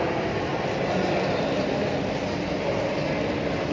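Steady, even background noise with no distinct sound standing out.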